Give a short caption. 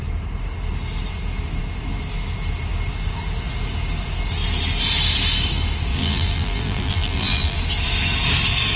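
Ferromex SD70ACe diesel-electric locomotive leading a freight train, with a steady diesel rumble and rolling, squealing wheels.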